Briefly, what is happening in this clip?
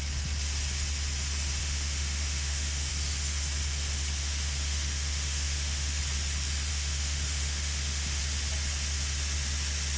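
Tractor-drawn air drill working through the field: a steady low machine drone with a constant hiss, heard from among the drill's openers.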